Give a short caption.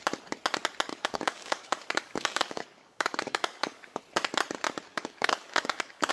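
Fireworks firing a rapid, dense run of sharp pops and crackles as small aerial shells burst into crackling stars.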